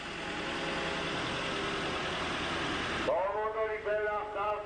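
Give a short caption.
A small motor vehicle's engine running as it drives along a street.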